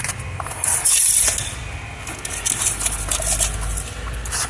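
A steel tape measure being pulled out and handled over a rubber gym floor: irregular scraping and small clicks, with the loudest scrape about half a second in.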